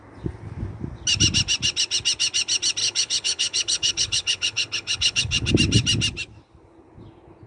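New Zealand falcon giving its rapid, harsh kek-kek-kek chatter, about eight evenly spaced notes a second, for about five seconds before stopping abruptly. Low thumps and rustling run underneath and peak just before the call ends.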